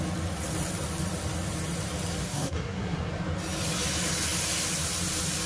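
Hot oil sizzling in a frying pan on a gas stove, growing louder a little past halfway as a piece of raw marinated chicken breast is laid in to fry. Under it runs a steady low mechanical hum.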